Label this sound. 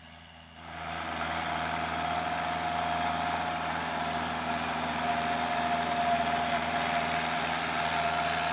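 tractor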